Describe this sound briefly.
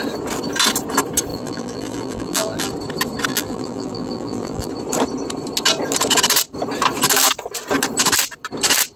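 Metal clinks and scrapes as the transmission pan and its bolts are fitted up by hand.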